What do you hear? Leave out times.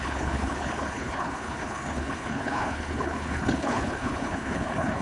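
YCM Supermax vertical machining center running a program in the air without cutting: a steady mechanical whine with several high tones from the spindle and axis drives.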